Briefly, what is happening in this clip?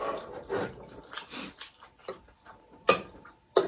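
Spoons and forks clinking and scraping against glass bowls of noodle soup, with the mouth sounds of eating.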